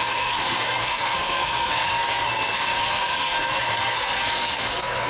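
A power tool running steadily, cutting a chamfer on the bottom edge of a wooden table leg: a sudden start into a loud, even hiss with a steady whine. Near the end the hissing cutting noise drops away and the whine fades.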